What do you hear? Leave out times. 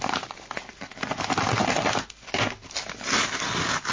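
Packaging being handled and opened by hand: irregular crinkling and rustling, with sharp crackles and snaps and a few tearing sounds.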